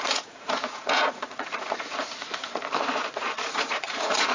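Cardboard advent calendar and its packaging being handled: a string of irregular scratching, scraping and crinkling as the door is worked open and the gift pulled out.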